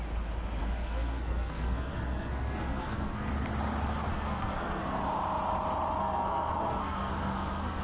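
Steady low rumble of engines and traffic, swelling into a louder hum for about two seconds past the middle.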